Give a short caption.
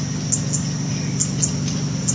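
Insect chorus trilling steadily in the trees.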